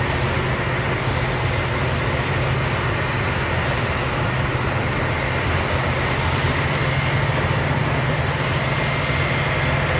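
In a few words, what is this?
bulldozer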